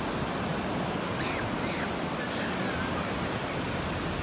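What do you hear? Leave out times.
Steady rushing noise of ocean surf breaking on a sandy beach, mixed with wind on the microphone.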